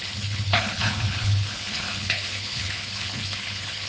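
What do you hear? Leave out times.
Chicken pieces sizzling as they are shallow-fried in hot olive oil, the sizzle growing steadily louder as more pieces go into the pan. A wooden spoon knocks now and then against the bowl and pan as the pieces are pushed in.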